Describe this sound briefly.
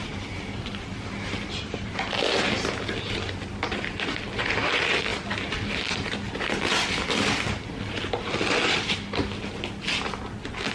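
Fabric rustling and short rasping pulls as an orthopaedic walking boot's padded liner and straps are handled and loosened, in about eight to ten separate bursts.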